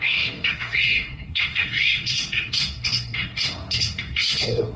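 Caged long-tailed shrike singing a fast string of short, harsh notes, about three or four a second. A faint low hum runs underneath.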